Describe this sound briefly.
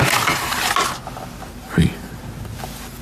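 A sealed cardboard trading-card box being torn open by hand.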